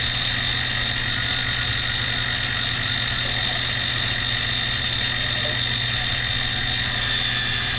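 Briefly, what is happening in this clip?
CNC-converted benchtop milling machine (BF-20 type) with an end mill cutting a full-width slot through a metal block, at a reduced 50-thousandths depth of cut. A steady machining whine with several high, even tones and a low hum, unchanged throughout.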